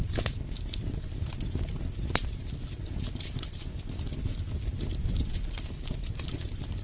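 Wood fire in a fireplace crackling, with irregular sharp pops (two louder ones about half a second and two seconds in) over a steady low rumble.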